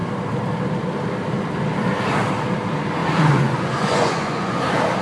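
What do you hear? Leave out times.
A 2003 Toyota Camry's engine and road noise heard from inside the cabin while driving.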